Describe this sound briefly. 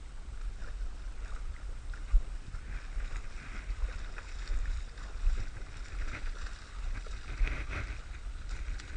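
A hooked fish splashing and thrashing at the water's surface as it is played and brought in to the shallows.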